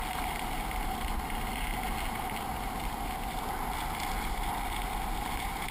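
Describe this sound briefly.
Steady rolling noise of a bicycle's tyres on a packed gravel trail, with wind rumbling on the microphone and a few faint ticks and rattles.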